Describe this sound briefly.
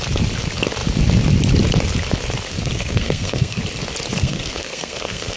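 Steady rain falling on a wet asphalt path and puddles covered in fallen leaves, a dense patter of individual drops. A low rumble swells and fades several times underneath.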